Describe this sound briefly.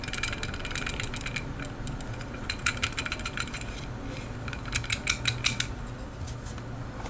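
Close handling noise of a small plastic pocket knife sharpener turned and rubbed between the fingers.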